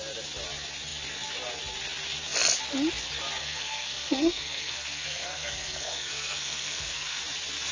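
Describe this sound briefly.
A steady hiss.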